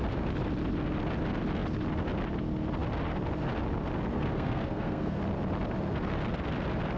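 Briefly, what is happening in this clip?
Honda Rebel 500's parallel-twin engine running through a TBR Comp S aftermarket exhaust while riding, its note holding fairly steady, with heavy wind noise on the microphone.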